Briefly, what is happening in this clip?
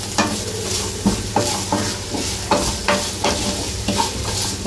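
Wooden spatula stirring diced potatoes and onions in a kadai, scraping and tapping against the pan in irregular strokes, over a light sizzle of frying oil.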